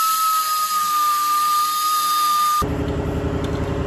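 A power tool spinning with a steady high whine and hiss for about two and a half seconds, cutting off abruptly. A low, steady mechanical rumble follows.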